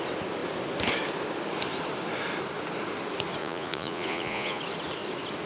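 A steady hum of Caucasian honey bees in flight, with a few light clicks.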